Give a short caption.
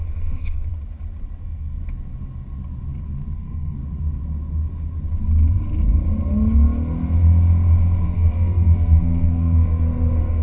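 Jeep Wrangler engine revving up and down as it drives through soft dune sand, under a heavy low wind rumble on a hood-mounted microphone.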